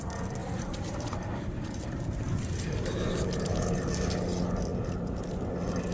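Metal snap clips of a fish stringer clinking and rattling as a walleye is clipped onto it. A low rumble runs underneath, and a steady engine drone comes in about two and a half seconds in.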